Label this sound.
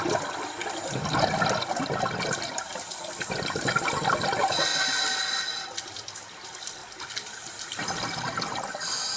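scuba bubbles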